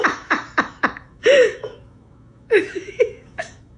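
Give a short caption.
A person laughing.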